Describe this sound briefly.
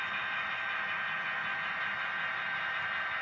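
Kato N scale SDP40F's ESU LokSound decoder playing its diesel engine sound through the model's small speaker, a steady hissy running sound, mixed with the freight cars' wheels rolling on the track.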